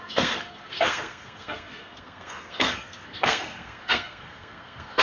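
Wheels of a slowly moving passenger train clacking over rail joints: sharp metallic clacks in twos and threes, roughly two-thirds of a second apart, as the coaches pull out of the station.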